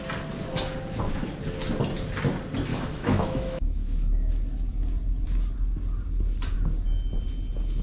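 Footsteps and knocks on a station platform with a few short tones mixed in. About four seconds in this gives way to wind rumbling on the microphone over scattered footsteps in snow, with a short held tone near the end.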